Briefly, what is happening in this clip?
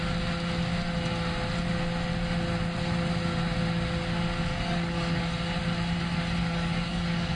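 New Holland tractors and a trailed JF forage harvester at work, picking up and chopping grass from a windrow and blowing it into a silage trailer. A steady drone of engines and machinery with a few held humming tones that do not change.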